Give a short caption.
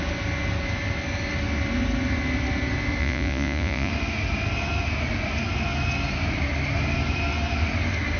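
A steady background motor drone with a low rumble and two faint tones that waver slowly up and down.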